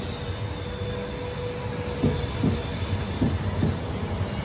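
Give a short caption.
Intercity train of UIC-Z coaches rolling slowly into the platform: wheels clacking over rail joints with squealing.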